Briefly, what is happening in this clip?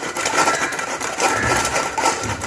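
A carrot grated by hand on a flat stainless-steel grater.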